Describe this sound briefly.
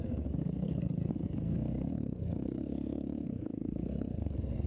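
Single-cylinder four-stroke dirt bike engine running loud and steady under throttle, heard up close from a camera mounted on the bike.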